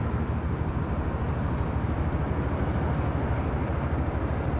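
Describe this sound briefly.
Lorry traffic: heavy diesel trucks driving past and round a roundabout, a steady even mix of engine and tyre noise.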